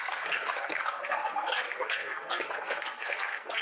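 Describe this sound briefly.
Theatre audience applauding.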